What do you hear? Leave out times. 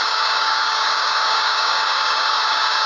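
Power drill boring a mounting hole through a chopping board.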